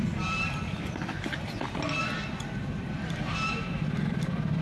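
A single sharp metallic clink about two seconds in, as a small steel planer part or screwdriver is set down on a wooden board, over a steady low hum.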